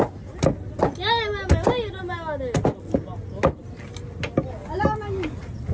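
Large chopping knife striking a coconut's husk: a series of sharp chops, roughly one every half second to a second.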